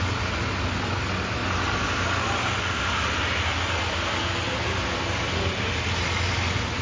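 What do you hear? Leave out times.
Red Farmall tractor's engine running under load as it pulls a weight sled, a steady low drone that swells a few times.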